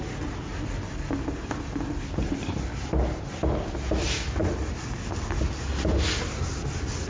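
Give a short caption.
Cloth duster rubbing marker writing off a whiteboard, a scratchy, irregular wiping sound with scattered short knocks as it sweeps and presses against the board.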